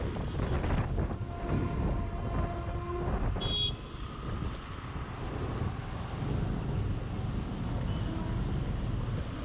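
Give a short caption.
Wind buffeting the microphone of a GoPro on a motorcycle riding through city traffic, over a steady low rumble of engines and tyres.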